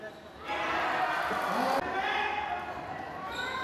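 Badminton rally sounds in an echoing sports hall: racket hits on the shuttlecock and players' footwork on the court. From about a second in there is a loud wash of spectators' voices and shouting.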